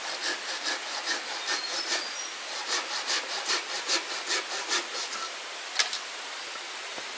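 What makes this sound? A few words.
hand saw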